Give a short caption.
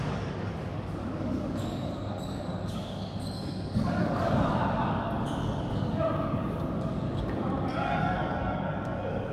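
A basketball bouncing and striking the hard floor of an indoor court, with short sharp thuds through play. Players' voices call out, and the sound echoes in a large hall.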